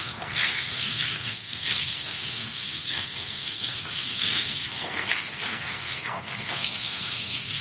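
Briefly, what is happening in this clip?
Thin jet of water from a hose's trigger spray nozzle hissing and splattering on a concrete sidewalk, washing off grass clippings. The sound shifts in strength as the jet is moved.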